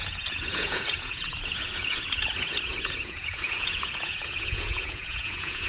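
Outdoor ambience: a steady, continuous chatter of distant birds over a low, uneven rumble.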